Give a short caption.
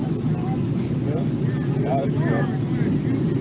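Archival news-film sound played back through a hall's speakers: a steady windy rumble with faint voices of onlookers.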